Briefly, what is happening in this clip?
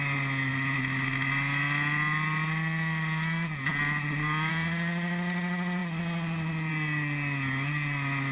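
KTM SX 144 two-stroke single-cylinder engine, heard from on the bike at speed, its pitch climbing under throttle and falling off again in repeated waves, with a few sharp breaks in the note as the rider shifts or shuts the throttle.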